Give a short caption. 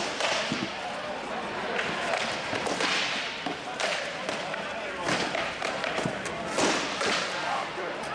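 Irregular sharp blows of weapons striking shields and armor in armored sword-and-shield combat, echoing in a large hall, over a bed of background chatter.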